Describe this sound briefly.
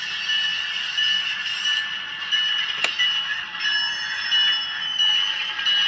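LokSound sound decoder in a model diesel locomotive, playing its diesel engine sounds through the locomotive's small speaker as it runs along the layout.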